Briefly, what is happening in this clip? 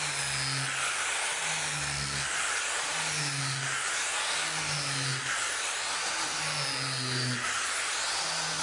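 Ingco AG710382 angle grinder with a 4-inch velcro sanding pad switching on suddenly and running loud and steady at full speed, its sandpaper sanding down a wooden board patched with wood filler.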